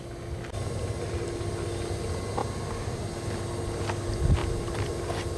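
Pool filter pump running: a steady hum with a faint tone, with a few light clicks and a low thump about four seconds in.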